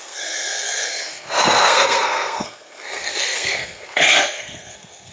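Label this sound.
breathing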